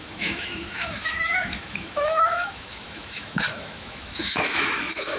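A cat meowing faintly, a few short meows between about a half and two and a half seconds in, followed by a sharp click and a brief burst of noise.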